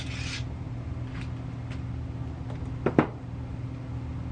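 Handling noise from a muzzleloader and its cleaning rod on a bench gun rest: a few light clicks, then two quick knocks about three seconds in, over a steady low hum.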